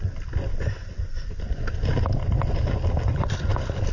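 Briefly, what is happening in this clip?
Wind rumbling on the microphone and water slapping around a sit-on-top kayak, with scattered sharp clicks and knocks from the kayak and the angler's rod and reel gear.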